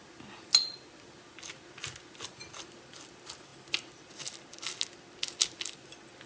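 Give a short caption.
Metal spoon faintly scraping seeds and stringy pulp out of a baked spaghetti squash half.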